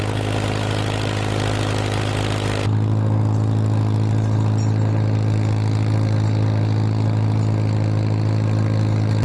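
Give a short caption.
Farmall M tractor's four-cylinder engine running at a steady speed while pushing snow with its front loader.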